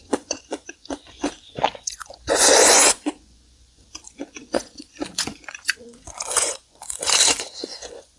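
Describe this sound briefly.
A person chewing and crunching crisp food close to the microphone, bite after bite at an irregular pace.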